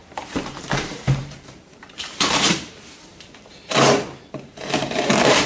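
Folding knife slicing through the packing tape along the top of a cardboard box, in a series of short scratchy strokes with the cardboard scraping and rustling. The strokes grow louder about two-thirds of the way in and near the end.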